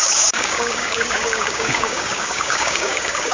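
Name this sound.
water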